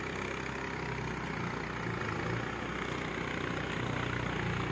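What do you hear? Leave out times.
Engine of a wheeled skid-steer all-terrain vehicle running steadily as it drives.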